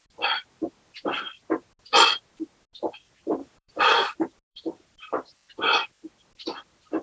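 A man's faint, heavy breathing from the effort of holding a plank: short separate puffs, about two a second, each cut off to silence in between.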